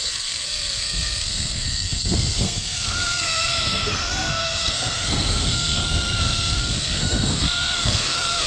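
Zip-line trolley running along its steel cable with a steady rush of wind over the microphone; a thin, wavering high whine joins from about two and a half seconds in.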